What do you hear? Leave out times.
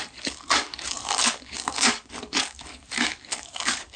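Close-miked chewing of crusted bread: a dense run of crisp crunches and mouth sounds.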